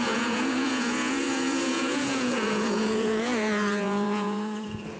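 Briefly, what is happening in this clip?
Rally cars driven hard through a tight bend one after another, among them a BMW E30, a Citroën Saxo and a Mitsubishi Lancer Evolution. The engines rev up and down through gear changes, with tyre squeal.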